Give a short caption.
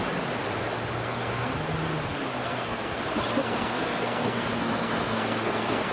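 Stand-up jet ski engine running out on the water, its pitch rising and falling as the throttle is worked, over a steady wash of surf and spray.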